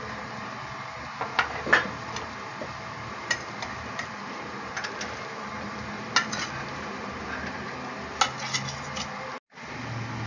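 A metal spoon scraping and clicking against a metal pan as fried fish pieces are arranged on a bed of rice, in scattered sharp taps over a steady low hiss. The sound cuts out for a moment near the end.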